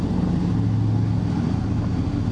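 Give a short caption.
Steady low drone of a car ferry's machinery, a constant hum made of a few low tones.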